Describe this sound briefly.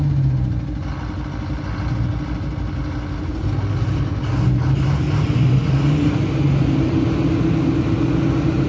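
Diesel engine of a heavily loaded Ashok Leyland lorry running at low revs.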